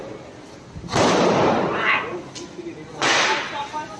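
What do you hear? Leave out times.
Firecrackers going off on the street: four sharp bangs, each trailing off with a short echo.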